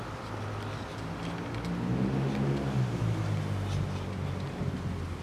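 Low hum of city road traffic, with one vehicle's engine swelling and changing pitch as it passes, loudest about halfway through.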